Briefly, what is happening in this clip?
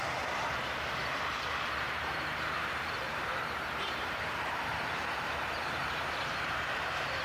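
Trains rolling past on electrified track.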